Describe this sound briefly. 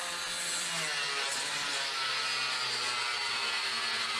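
Angle grinder cutting through a steel bolt rusted fast in its bushing, the motor's pitch wavering as the disc bites.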